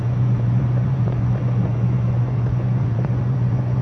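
Room tone: a steady low hum with a faint even hiss over it, and no distinct sound events.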